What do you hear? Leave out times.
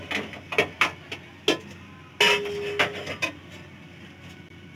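A utensil knocking and scraping against a metal kadhai while boiled rice is spread in it for biryani layering: a run of sharp knocks.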